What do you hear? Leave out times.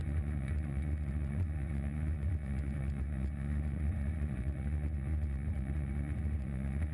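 A 250 hp Evinrude outboard running steadily at cruising speed, driving an Anytec 750 SPD aluminium boat over choppy water, heard as a loud, even drone of engine and hull noise.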